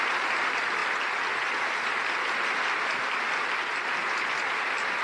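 Large crowd applauding, a steady, loud and dense clapping.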